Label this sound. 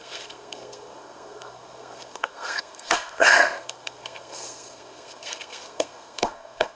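knife batoning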